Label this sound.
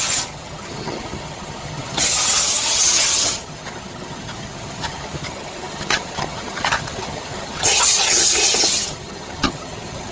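steam cleaner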